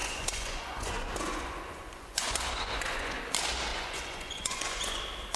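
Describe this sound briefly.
Badminton rackets striking shuttlecocks in ongoing rallies.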